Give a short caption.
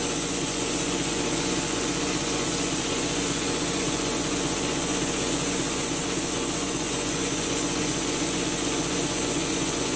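Air compressor for the texture hopper gun running steadily, with a motor drone and a high hiss.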